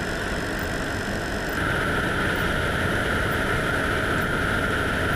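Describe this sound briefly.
Steady, muffled underwater noise from a camera resting on the seabed inside a creel, with a faint hum.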